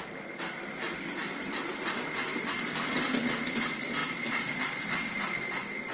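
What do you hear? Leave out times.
Tri-ang Hornby 00-scale model steam locomotive running along the track.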